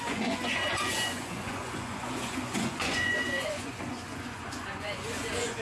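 Bus interior with the engine running steadily, a few sharp clacks and two short high beeps in the first half.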